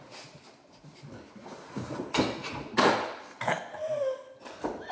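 A person gasping and panting for breath after chugging a fountain drink: a few loud breathy gasps about two, three and three and a half seconds in, then a short voiced groan.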